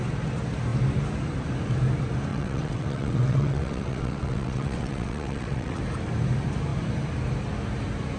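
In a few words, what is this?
ambient hum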